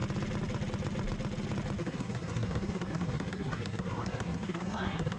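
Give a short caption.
Onboard sound of a Predator 212 single-cylinder four-stroke kart engine running steadily at low speed, a constant low drone with no revving, with other kart engines around it.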